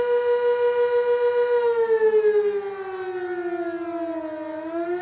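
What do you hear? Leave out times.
Sentry 16V1T-B outdoor warning siren sounding its Attack signal.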